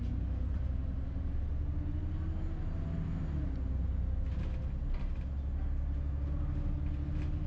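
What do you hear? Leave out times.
ADL Enviro400 double-decker bus engine running under a heavy low rumble.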